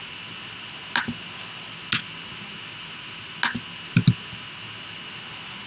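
Five sharp, separate clicks of a computer keyboard and mouse, the last two close together, over near silence.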